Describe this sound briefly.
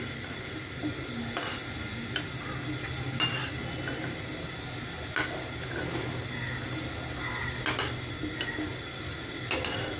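Hot oil sizzling steadily as fried kalojam (milk-powder dough balls) are lifted out one at a time with a metal spatula.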